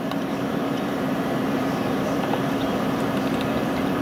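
Steady background hiss with a low, steady hum and a few faint clicks.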